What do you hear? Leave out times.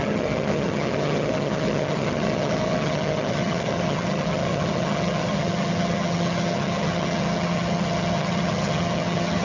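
John Deere self-propelled forage harvesters running under load while chopping corn, a steady heavy engine drone mixed with the noise of the cutting head, and a silage truck's engine alongside.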